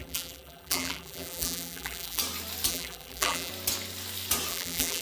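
Metal spatula stirring and scraping across an aluminium kadai as a spice tempering of chillies, seeds, onion, garlic and ginger fries in hot oil, sizzling. The scrapes come about twice a second.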